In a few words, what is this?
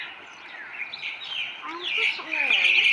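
bird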